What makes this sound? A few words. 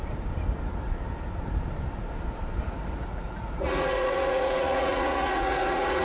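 train horn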